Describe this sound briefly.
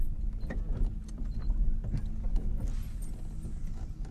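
Wind rumbling on the microphone, with scattered clicks and light knocks from fishing tackle being handled as a fish is reeled in and the landing net is picked up.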